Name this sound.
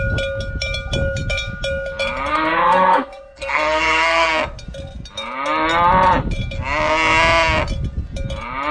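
cow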